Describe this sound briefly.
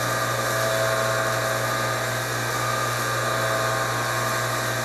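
A small electric motor running steadily, a hum with a thin high whine over it.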